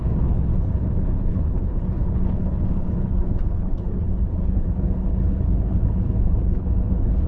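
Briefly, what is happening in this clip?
Tatra Phoenix truck's diesel engine running while the truck is driven, a steady low drone.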